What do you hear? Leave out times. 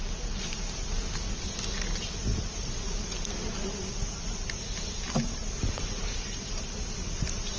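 Steady high-pitched drone of insects with a low buzz of bees beneath it, and a few faint clicks as a knife cuts through a wild honeycomb.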